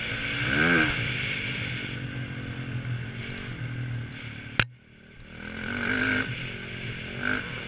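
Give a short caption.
Enduro motorcycle engine running and revving up and down while being ridden, with clattering. Three sharp clicks cut the sound short for a moment each.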